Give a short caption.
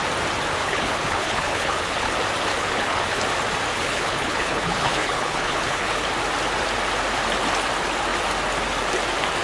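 Shallow, fast river water rushing and splashing over stones in a steady, continuous wash.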